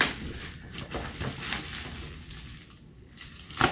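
Scissors snipping through thick plastic parcel wrapping, with the plastic crinkling between cuts. Sharp snips come at irregular moments, the loudest about a fifth of a second in and again just before the end.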